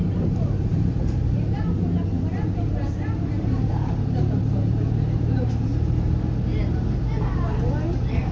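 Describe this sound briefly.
Inside a Volvo B290R city bus under way: a steady drone from the engine and the road.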